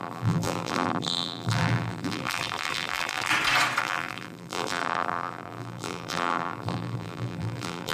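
Squash rally: the rubber ball struck by rackets and smacking off the court walls, sharp impacts at irregular intervals of about half a second to a second, each echoing around the hall.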